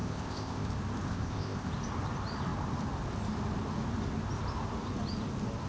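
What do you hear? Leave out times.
A miniature garden railway train running along its track, heard as a steady low rumble, with small birds chirping repeatedly over it.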